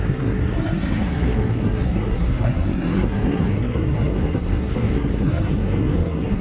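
Steady wind rush on the microphone over a motorcycle's engine and tyre noise while riding.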